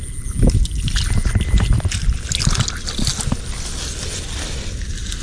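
Water sloshing and splashing in irregular strokes over a steady low rumble.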